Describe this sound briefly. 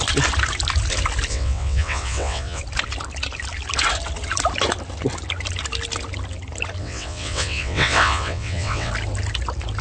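Shallow floodwater trickling and splashing, with irregular sharp splashes throughout.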